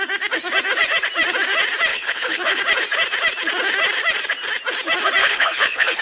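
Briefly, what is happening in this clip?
Rapid, high-pitched snickering and giggling.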